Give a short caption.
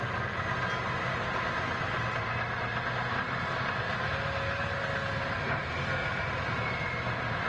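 Caterpillar 769 off-highway haul trucks' diesel engines running under load, the pitch rising and falling with the revs.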